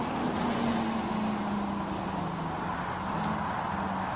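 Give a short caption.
Heavy diesel trucks passing at highway speed: a steady roar of tyres on the road.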